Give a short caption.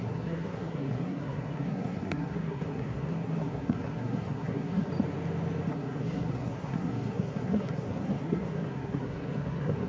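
A steady engine-like hum throughout.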